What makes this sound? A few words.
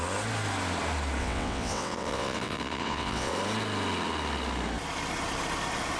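boat engine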